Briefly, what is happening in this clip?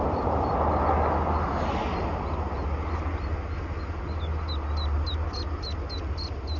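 Ducklings peeping.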